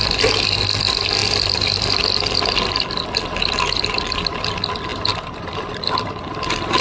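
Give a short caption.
Small off-road vehicle engine running at a steady speed along a gravel trail, with a steady whine over the rumble of tyres on gravel.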